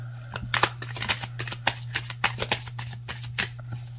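Tarot cards being shuffled and handled: irregular light flicks and taps of the card stock in small clusters, over a steady low hum.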